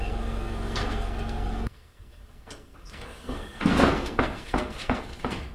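A steady mechanical hum that cuts off suddenly about one and a half seconds in. Then, after a short lull, a quick irregular run of clicks and knocks as someone works by hand at a car's rear wheel well.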